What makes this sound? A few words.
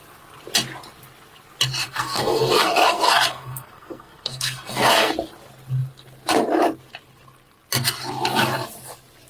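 scraping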